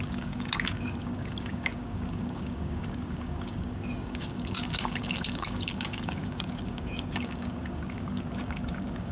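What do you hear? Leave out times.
Lele catfish (Clarias) thrashing and gulping at the water surface of a tank, making irregular small splashes and drips.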